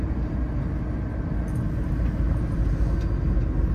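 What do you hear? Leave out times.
Steady low rumble inside the cab of a Nikola hydrogen fuel-cell electric semi truck as it is driven, with no combustion engine note.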